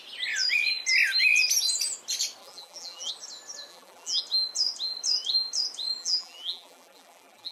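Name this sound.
songbird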